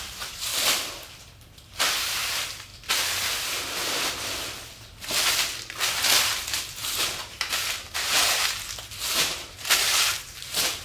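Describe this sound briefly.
Handfuls of gold-wrapped fortune cookies being scooped off a hard floor and dropped into a plastic bin: irregular crinkling and rustling of the wrappers, with a few sharp knocks.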